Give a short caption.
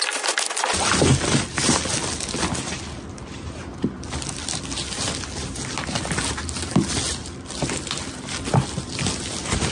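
Plastic bubble wrap crinkling and rustling as it is handled and pulled away from wrapped books, with light knocks and taps from the unpacking.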